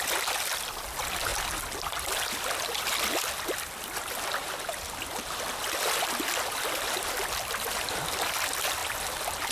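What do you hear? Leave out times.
Ultrasonic dental scaler working along tartar-crusted lower front teeth: a water-spray hiss with wet gurgling, rising and falling in waves as the tip moves, during removal of heavy tartar (calculus).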